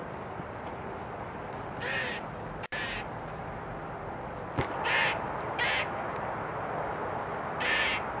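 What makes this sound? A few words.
squirrel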